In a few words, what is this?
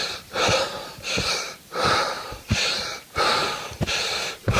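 breathing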